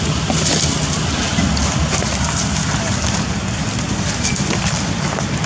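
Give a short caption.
Outdoor ambience.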